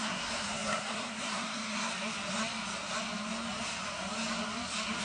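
A starting grid of 65cc two-stroke motocross bikes running together at the start gate, many engines idling and blipping at once in a steady, wavering buzz.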